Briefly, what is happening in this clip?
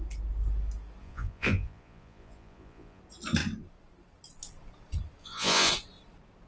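Handling sounds of an iPhone XS being taken apart: scattered light clicks and taps of small metal tools and fingers on the phone's connectors and frame, with a couple of louder knocks.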